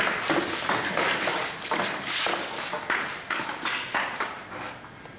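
An uneven run of taps, clatter and scuffing as a rod puppet's legs and control rods strike and drag on a concrete floor and cardboard sheets while it is walked, mixed with the puppeteers' shuffling footsteps. It eases off a little near the end.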